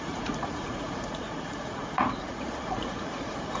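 Wooden spoon stirring thick tomato sauce with ground sausage in a stainless steel pot, a steady stirring sound with one sharp knock about halfway through.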